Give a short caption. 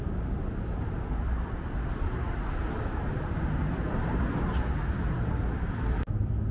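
City street traffic: a steady rumble of cars.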